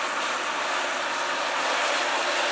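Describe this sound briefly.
Case IH 9370 Steiger's diesel engine running steadily under load as the tractor pulls a disk ripper through corn stubble.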